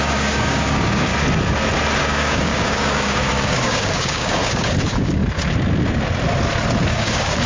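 Yanmar tractor's engine running steadily as its cage wheels work through the paddy mud. Around the middle the steady engine note turns rougher and noisier, with wind noise on the microphone.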